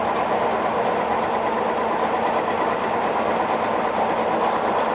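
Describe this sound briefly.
Kearney & Trecker No. 2 milling machine running under power, its large face mill taking a light finishing pass of about 10 thou across a stainless steel face. The spindle and gearing give a steady hum, with the dense grinding noise of the cut over it.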